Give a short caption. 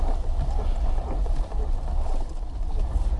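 Steady low rumble of a car driving over a rough, wet unpaved mountain road, heard from inside the cabin: engine and tyre noise.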